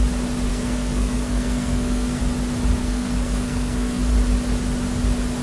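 A steady low electrical hum with a faint hiss under it, and an uneven low rumble.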